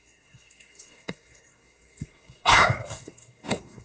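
A dog barks once, loudly, nearly three seconds in, with a few shorter sounds after it. Underneath runs a steady faint hum with water noise from the aquarium.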